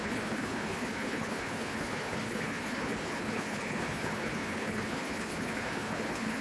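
Steady rain falling on a wet yard and concrete, an even hiss without breaks, with a faint steady low hum underneath.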